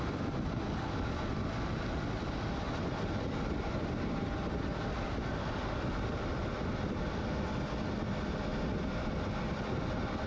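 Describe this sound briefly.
Adventure motorcycle engine running at a steady pace while riding, mixed with heavy, even wind noise on the microphone.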